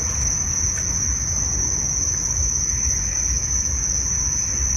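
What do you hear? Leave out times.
Barred owls hooting in the distance: faint hoots come in a few spaced groups, with birds calling back and forth. A steady high-pitched drone runs underneath.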